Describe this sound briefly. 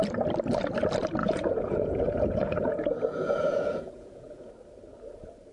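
Scuba diver breathing through a regulator underwater.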